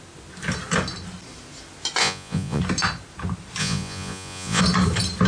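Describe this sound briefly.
Homemade bending rolls being worked by hand to roll sheet metal into a tube: spells of metallic clinking and rattling from the rolls and the sheet, several times, with quiet gaps between.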